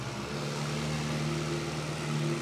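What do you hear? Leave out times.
Ferrari 488 Pista's twin-turbo V8 breathing through a Novitec exhaust, idling steadily.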